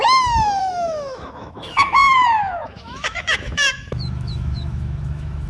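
A young child's voice gives two long, high calls, each rising and then falling slowly in pitch, with shorter cries after them. Near the end come a few tiny high peeps from ducklings over a steady low background hum.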